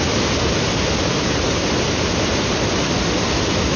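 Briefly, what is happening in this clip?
Waterfall roar: a loud, steady rushing of falling water with no break.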